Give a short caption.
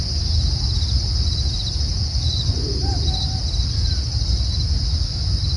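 Steady high-pitched chorus of insects trilling in a field, over a low rumble.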